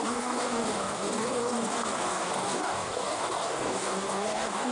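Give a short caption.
Shallow, fast-flowing muddy river water rushing and gurgling around a raft of banana tree trunks, as a steady rush.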